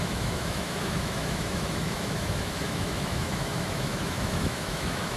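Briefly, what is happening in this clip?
Steady rush of river water flowing over rocks, an even noise with no separate splashes.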